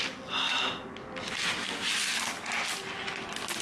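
Crinkling and rustling of the thin protective wrapping sheet being peeled off and handled on a new MacBook Pro, in several bursts, with a brief squeak about half a second in.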